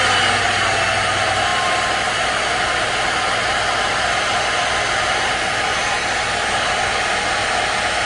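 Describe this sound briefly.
Electric heat gun switched on.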